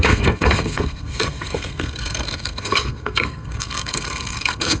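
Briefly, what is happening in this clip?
Magazine paper being handled, rubbed and torn: uneven rustling and scratching, with a few sharp clicks.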